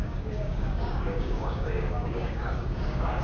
MotorBoatMarcoPolo Veranda
Motor Boat Marco Polo Rijeka